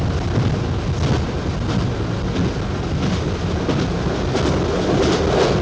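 Train in motion heard from inside the driving cab: a steady low rumble of the running train, with faint clicks here and there.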